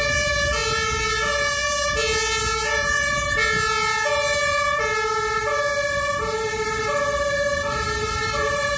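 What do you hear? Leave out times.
A vehicle horn sounds three long steady blasts with short gaps.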